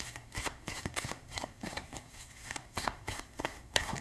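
A deck of oracle cards being shuffled in the hands: an irregular run of soft, quick card clicks and flutters, several a second.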